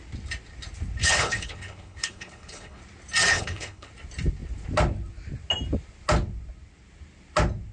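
Heavy hammer blows on metal, several of them a second or two apart, driving a wedge to break loose a seized part of an old boat engine.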